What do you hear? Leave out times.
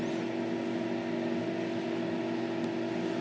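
Steady mechanical hum of a small motor, like a fan, running without change in pitch.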